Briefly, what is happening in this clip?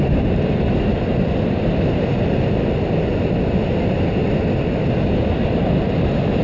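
Steady deep rush of Niagara's Horseshoe Falls, the water pouring into the gorge, an even roar heavy in the low end with little treble.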